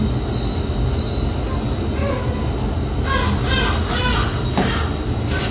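Steady hum of an induction hob heating oil in a wok; the oil is not yet hot enough to sizzle. About halfway through comes a short series of four or so repeated calls, then a single click.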